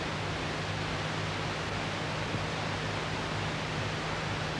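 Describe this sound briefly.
Steady hiss with a low hum from an old film soundtrack, with no distinct event sounds.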